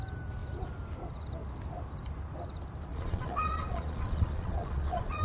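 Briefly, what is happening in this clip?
Crickets chirring steadily, with hens clucking now and then.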